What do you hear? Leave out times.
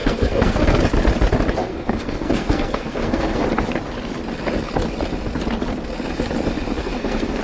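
Mountain bike riding over rough trail: a continuous rattle and tyre noise from the bike, with wind rumbling on the microphone.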